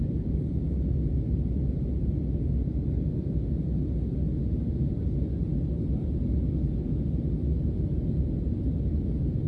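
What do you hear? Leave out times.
Airbus A320neo engines and airflow heard from inside the passenger cabin in flight: a steady low rumble with no change in level or pitch.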